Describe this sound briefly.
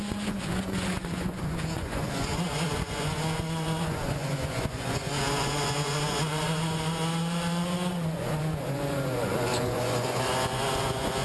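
Racing kart engine heard from on board at full race pace. Its note climbs steadily along the straights and drops sharply each time the driver lifts for a corner.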